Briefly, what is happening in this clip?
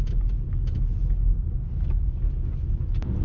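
Cabin sound of a 2019 Skoda Kodiaq with a 2.0 TDI four-cylinder diesel driving slowly over packed snow and ice. There is a steady low rumble of engine and tyres, with many short sharp crackles throughout.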